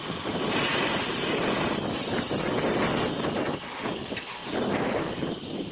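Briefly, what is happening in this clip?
Gas torch flame burning steadily against a seized alternator-bracket bolt on a Detroit Series 60 diesel, heating it to break it free.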